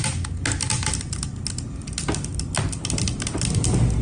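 Hardened caramel in a flan mold crackling as the blended flan mixture is poured over it: irregular sharp cracks, several a second.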